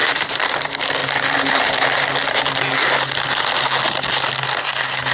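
Inflated latex twisting balloons rubbing and squeezing against each other as a balloon sculpture is handled, giving a continuous dense crackle of many small rubbing noises. A faint steady low hum runs underneath.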